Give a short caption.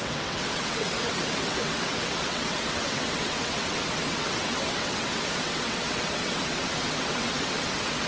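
Waterfall: a steady, unbroken hiss of falling water.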